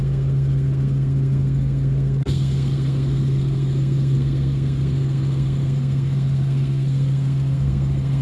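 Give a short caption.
Helicopter rotor and engine heard from inside the cabin: a loud, steady drone with a strong low hum.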